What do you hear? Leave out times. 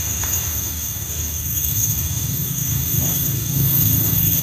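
Insects trilling steadily at a high pitch over a low steady background.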